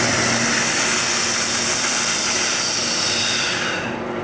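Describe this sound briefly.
Homogenizing emulsifying mixer running with a steady hum.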